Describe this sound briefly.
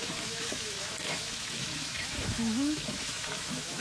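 Chopped meat sizzling in hot oil in an aluminium cooking pot, stirred with a long wooden spoon that scrapes and knocks against the pot at irregular moments. The sizzle is a steady hiss underneath.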